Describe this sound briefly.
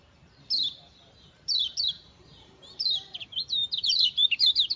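Kecial kuning (Lombok yellow white-eye, a Zosterops) singing.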